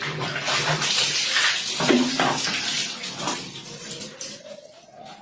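Water poured from a plastic dipper over a person's head and splashing onto a tiled bathroom floor, a loud pour of about three seconds that then dies away. A faint rising tone follows near the end.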